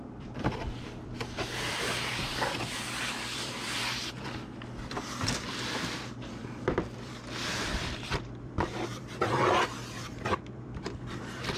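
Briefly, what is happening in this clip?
A cardboard shoebox being opened and its tissue-paper wrapping rustled and crinkled by hand, in several long stretches, with scattered knocks and scrapes of cardboard. A steady low hum runs underneath.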